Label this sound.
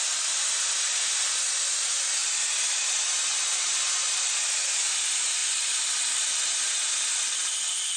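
angle grinder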